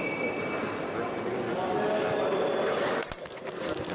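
Indistinct voices and hall noise, with a brief high squeal in the first half-second. About three seconds in come two sharp knocks, then a few fainter clicks near the end: handling noise as the hand-held camera is swung around.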